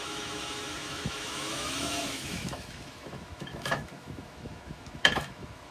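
Cordless drill running, its motor whine wavering in pitch as it drives screws into a wooden mounting block, stopping a little under three seconds in. Two short sharp knocks follow.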